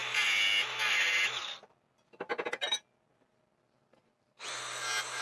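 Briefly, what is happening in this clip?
DeWalt cordless angle grinder cutting metal at the bushing of a bearing carrier, its sound surging as the disc bites.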